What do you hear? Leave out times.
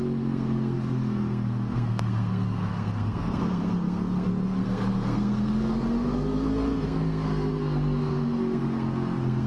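Yamaha R1's inline-four engine through Yoshimura R77 exhausts with the baffles out, running at steady cruising revs inside a road tunnel.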